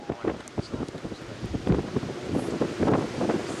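Strong gusty wind buffeting the microphone in irregular blasts. A man's voice starts to speak near the end.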